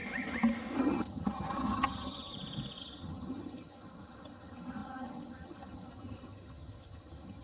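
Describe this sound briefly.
Grey bushchat singing.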